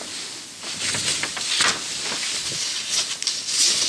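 Paper pages of a vintage 1940 magazine rustling as a page is turned over, a soft swishing with a sharper crackle just before two seconds in.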